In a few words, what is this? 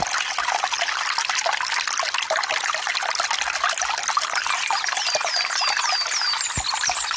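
stream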